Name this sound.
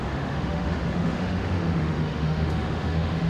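traffic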